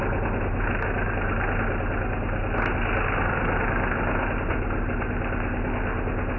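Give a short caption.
Maruyama MBS420RS 43 cc two-stroke brush cutter engine cutting tough grass.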